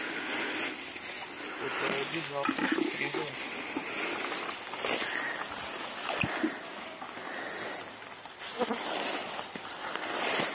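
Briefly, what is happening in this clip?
Footsteps and brushing through grass and ferns on a forest floor: soft, irregular rustles while walking.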